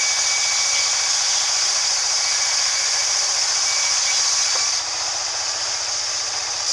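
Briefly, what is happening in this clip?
Sawmill band saw cutting lengthwise through a wooden slab: a loud, steady, high-pitched sawing noise.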